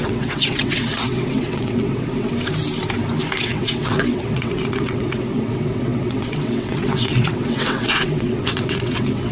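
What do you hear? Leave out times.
Paper pages of a small instruction booklet rustling and flicking as they are held and turned by hand, in short irregular swishes. A steady low hum runs underneath.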